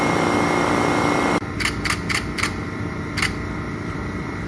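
Steady room hum that drops off suddenly about one and a half seconds in, followed by a few light clicks from a phone camera being handled at a microscope eyepiece.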